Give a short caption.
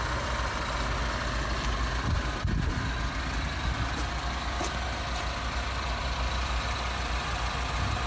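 Toyota C-HR engine idling steadily.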